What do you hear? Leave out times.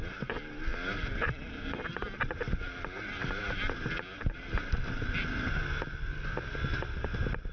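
KTM 300 two-stroke dirt bike engine revving up and down as the bike is ridden along a dirt trail, heard close from the handlebars with wind noise. Frequent irregular knocks sound over the engine.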